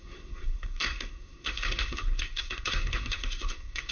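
Typing on a computer keyboard: a quick, irregular run of key clicks starting about a second in.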